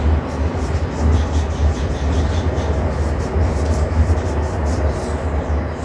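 Passenger train heard from aboard while it runs: a steady low rumble with a noisy hiss over it and faint light clicks.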